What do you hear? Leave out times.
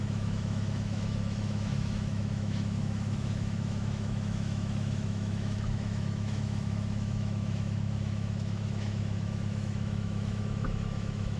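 Large farm tractor's diesel engine running steadily under load while pulling a plastic mulch layer through the soil.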